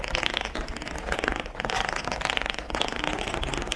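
A long domino run of chocolate bars toppling one after another across a table: a rapid, continuous patter of small clacks.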